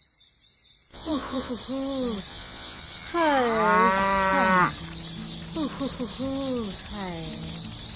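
Cows mooing, four drawn-out calls with the loudest near the middle, over a steady high chirring of crickets that starts about a second in: a countryside ambience.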